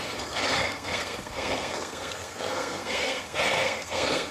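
Breathing close to the microphone: a few irregular, noisy puffs of breath.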